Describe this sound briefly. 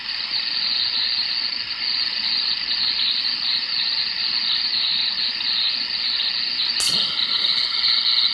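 Stryker SR-955 10-meter transceiver's speaker giving out an odd, steady, high-pitched hissing squeal: an unidentified noise drifting down the 11-meter band, which most listeners would take for atmospheric noise.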